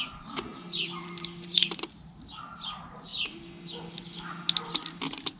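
Mini DC water pump humming steadily twice, each time for about a second and a half, as the relay switches it on and off when a hand passes the infrared sensor. Birds chirp throughout in short, repeated falling notes.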